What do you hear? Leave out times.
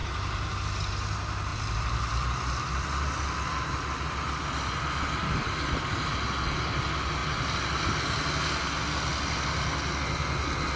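Diesel engines of front wheel loaders running steadily while the loaders clear snow, a continuous low rumble.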